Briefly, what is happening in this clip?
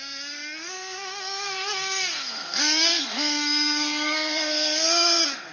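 Small nitro engines of radio-controlled racing cars revving up and easing off over and over as they drive, their whine rising and falling in pitch.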